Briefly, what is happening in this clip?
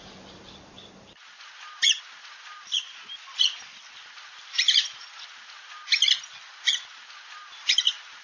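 Piapiac (black magpie) calling.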